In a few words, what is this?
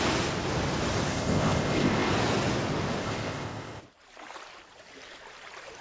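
bird flock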